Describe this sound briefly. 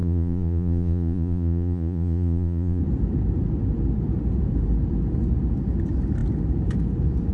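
Steady cabin noise inside an Airbus A321neo on approach: the low rush of airflow and its Pratt & Whitney PW1100G geared turbofan engines, with a steady hum running over the rumble.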